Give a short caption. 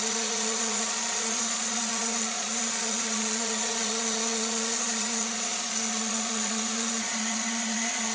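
Orbital sander with a dust extractor running on a wooden worktop.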